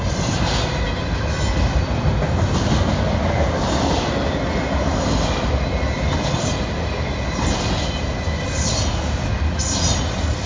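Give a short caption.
A train passing close by on the rails.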